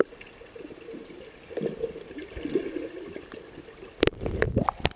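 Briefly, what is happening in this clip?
Pool water moving around a camera held just under the surface.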